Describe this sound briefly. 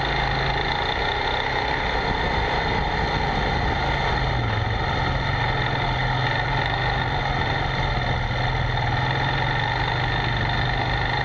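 ATV engine running steadily as the quad is ridden along a dirt trail, its note rising and dipping slightly with the throttle a few times, over a constant rush of noise.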